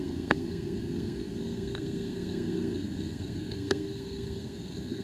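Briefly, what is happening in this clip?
Insects chirring steadily, a high continuous buzz, over a low hum.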